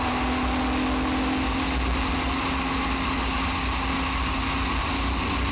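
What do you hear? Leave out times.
Aston Martin DBR1 tribute racing car's engine pulling hard on track, recorded from the open cockpit with wind rush on the microphone.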